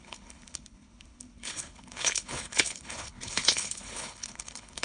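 Bingsu bead slime being squeezed and kneaded by hand, giving off irregular crunchy crackles and pops as the beads are pressed. The crackling is densest in the middle and fades out near the end.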